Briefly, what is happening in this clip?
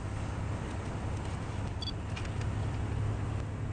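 A line of police cars and SUVs driving slowly past close by, engines running and tyres on the road.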